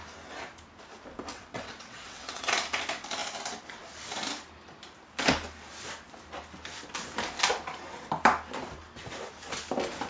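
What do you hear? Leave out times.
A cardboard shipping box being opened by hand.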